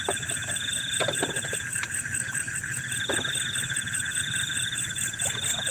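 Night chorus of crickets and other insects, a steady high trilling that pauses and resumes, with a few light knocks over it.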